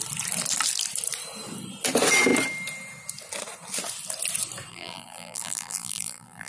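Water poured from a plastic mug onto the potting soil of a freshly repotted garlic vine in a grow bag, splashing and trickling, with a louder, sharper stretch about one and a half seconds in.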